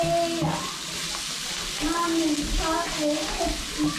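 Onions and spices sizzling in oil in a ceramic-coated pan while a wooden spoon stirs and scrapes. A high, wavering voice sounds over it twice.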